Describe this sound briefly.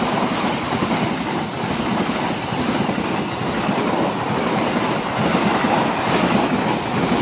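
Passenger train coaches passing close by at speed: a steady, loud rush of steel wheels running on the rails.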